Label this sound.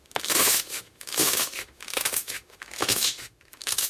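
slime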